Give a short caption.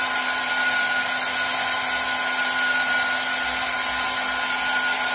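Handheld hair dryer running steadily, a constant rush of air with a steady whine over it.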